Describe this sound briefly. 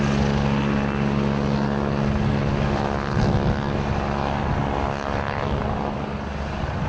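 AgustaWestland AW109SP GrandNew twin-turbine helicopter hovering low and descending to land.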